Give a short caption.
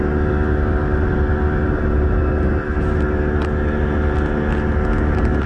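An engine running steadily at a constant speed, a loud low drone that holds one pitch.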